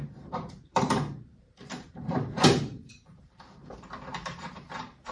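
Metal fittings and tools clicking and knocking as the gas line connection is undone from the venturi of a TRX combi boiler. There are two sharper knocks, about one second and nearly two and a half seconds in, followed by lighter ticking and handling clicks.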